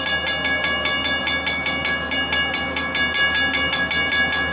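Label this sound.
crossing bell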